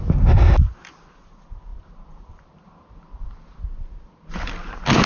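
A brief rustling handling noise at the start, then near quiet, then one sharp, loud bang about five seconds in that dies away over about a second.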